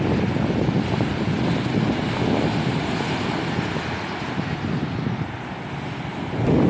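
Ocean surf breaking and washing in, with wind buffeting the microphone; a louder rush comes near the end.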